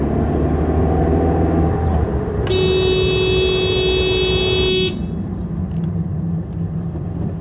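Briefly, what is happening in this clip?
Car road and engine noise from a dash camera.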